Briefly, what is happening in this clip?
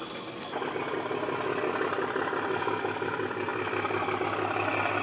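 Model Bachmann Class 37 locomotive's DCC sound decoder playing the SWD recording of its English Electric diesel engine through an EM2 speaker, running under power.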